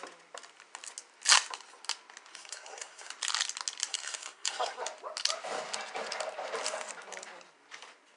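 Foil Pokémon booster pack wrapper being torn open by hand, crinkling and crackling. There is one sharp click about one and a half seconds in, and steady rustling through the second half.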